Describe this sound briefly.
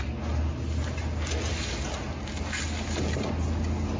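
Heavy bags of concrete mix being set down and shuffled on a wooden trailer deck.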